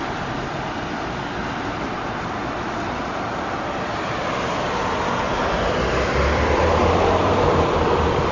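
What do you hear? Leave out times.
Road traffic: passing cars, their tyre and engine noise swelling and fading as they go by.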